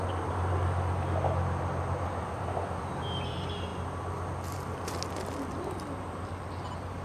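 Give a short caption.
Diesel freight locomotive engine running with a steady low hum as the train creeps forward, slowly fading.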